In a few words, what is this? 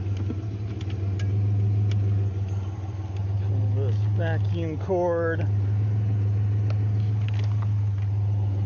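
car engine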